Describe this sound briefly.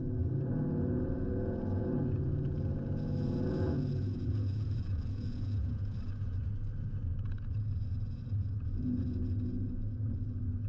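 Ford Mustang GT convertible's V8 engine and exhaust heard from the open car while driving, the engine note climbing and falling several times as it accelerates and eases off.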